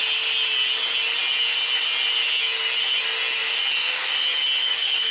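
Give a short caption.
Handheld power grinder working over the rear axle housing, cleaning it up. Its motor pitch wavers as it bears on the metal.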